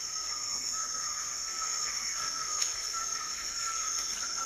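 Rainforest ambience: a steady, high-pitched drone of insects, with a fainter, lower steady tone running beneath it.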